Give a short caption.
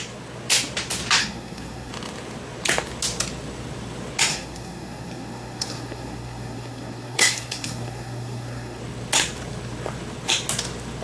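Carving knife cutting into a small block of wood: about ten short, crisp snaps at irregular intervals, each one a single cut.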